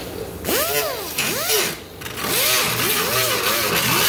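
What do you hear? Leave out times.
Angle grinder grinding down a cured fiberglass mat-and-resin repair on a fiberglass car hood.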